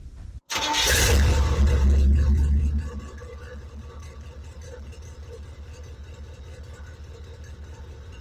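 1972 Chevrolet Monte Carlo's V8 engine revving hard with a low rumble for about two seconds, then dropping to a steady, evenly pulsing idle.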